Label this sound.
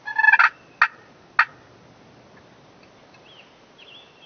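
turkey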